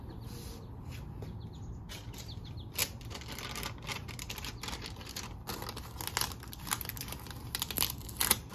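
Fingers pressing and rubbing self-adhesive screen repair tape onto a window's insect-screen mesh: irregular scratchy rustles and small clicks that start about three seconds in and grow busier towards the end.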